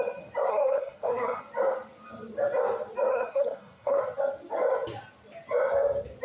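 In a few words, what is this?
dog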